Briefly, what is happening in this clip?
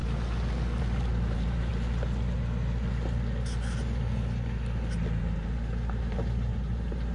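A heavily loaded log truck's engine running under load as it crawls along a muddy dirt track: a steady low hum whose pitch steps up a couple of times, with a few brief clicks or knocks from the truck along the way.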